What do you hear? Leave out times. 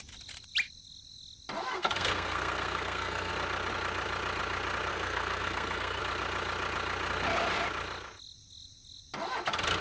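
Tractor engine starting and running steadily, with a sharp click just before it starts.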